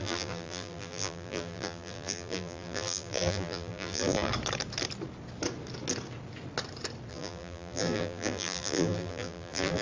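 Poker chips clicking against each other as players fiddle with their stacks at the table: faint, irregular clicks, with a few sharper clacks about three and four seconds in and a cluster near the end.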